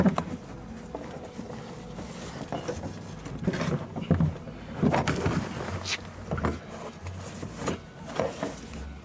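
Car's rear seat being worked loose and lifted out of the cabin: irregular knocks, clunks and rustling as it shifts against the interior.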